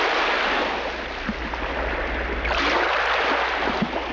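Surf rushing onto a beach, a steady wash of breaking waves that swells about three seconds in.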